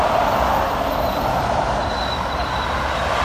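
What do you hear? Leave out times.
Motorway traffic passing below: tyre and engine noise of cars and lorries swelling and fading as each goes by, with one passing vehicle's noise dropping away suddenly late on.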